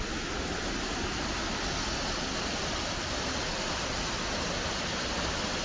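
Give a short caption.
Steady rush of a river tumbling over rocky waterfalls, with a deep rumble underneath.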